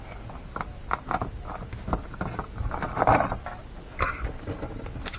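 Hands handling cardstock on a cutting mat: scattered light taps, rustles and scrapes of paper, with a louder rustle a little past the middle.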